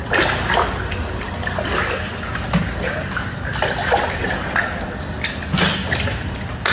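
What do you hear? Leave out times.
Water sloshing and splashing against a boat inside a corrugated metal culvert.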